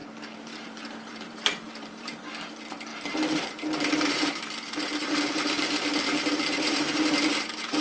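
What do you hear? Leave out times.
Industrial sewing machine stitching a row of shirring.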